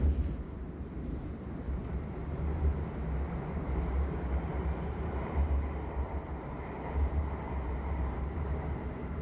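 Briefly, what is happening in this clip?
Metro train running, heard from inside the passenger car: a steady low rumble of the wheels and car, with rattling noise on top.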